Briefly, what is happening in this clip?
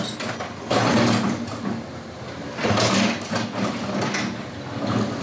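Kobelco hydraulic crawler excavator's diesel engine running steadily while its steel bucket scrapes and drags through broken concrete and soil, with repeated loud bursts of grinding and clattering rubble.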